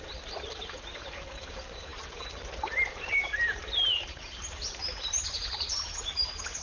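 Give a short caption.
Birds chirping.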